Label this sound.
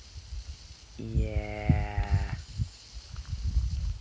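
cow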